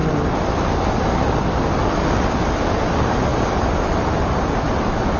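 Steady wind rush over the camera microphone, mixed with the engine and road noise of a TVS Apache RR 310 motorcycle cruising at highway speed in track mode.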